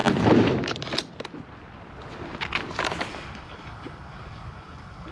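Semi-automatic shotgun fired once about half a second in, a follow-up shot at a wounded duck still alive on the water, with sharp clicks just before and after it. Faint scattered clicks and rustling follow.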